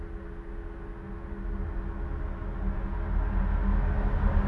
inside the telephone box ... the kiosk is now defunct ... bought for a £1 ... houses a defibrillator ... that produces the constant low level electrical hum ... and a container for newspapers ... recorded with Olympus LS 14 integral mics ... passing traffic etc ...
England, United Kingdom, 1 January 2020